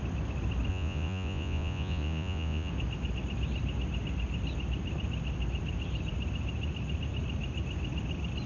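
Night insects calling without a break: a cricket-type insect gives a rapid pulsing trill, with a thinner, higher steady drone of other insects above it and a low rumble underneath.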